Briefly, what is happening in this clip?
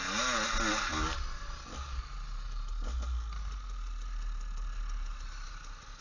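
Dirt bike engine running, with clatter and rattle from riding over rough ground.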